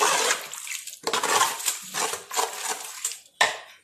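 A ladle stirring watery ragi porridge in a clay pot: several sloshing, scraping strokes that stop about a second before the end.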